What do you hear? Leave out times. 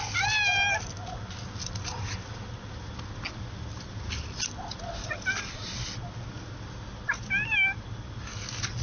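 Annoyed domestic cat giving short, arched yowling meows at a dog close to it.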